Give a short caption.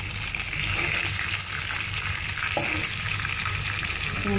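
Marinated whole fish shallow-frying in oil with curry leaves in a non-stick pan over a low flame, a steady sizzle, with a couple of light clicks from a spoon against the pan.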